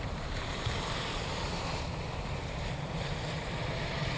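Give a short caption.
Wind rumbling on the microphone, with the faint distant rush of a jet airliner on final approach.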